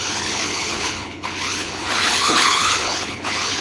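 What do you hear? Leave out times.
HEROCAR 2.4 GHz remote-control 4x4 monster truck's electric motors and gears whirring.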